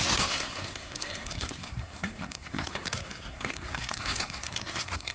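Phone camera jostling on a bicycle riding a gravel trail: irregular crackling and clicking handling noise, starting with a louder rustle.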